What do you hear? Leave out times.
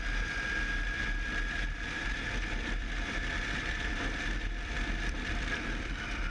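Palatov DP1e electric race car at speed, heard from the cockpit.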